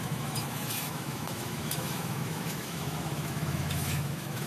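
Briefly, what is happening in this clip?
Parottas frying on a large flat iron griddle.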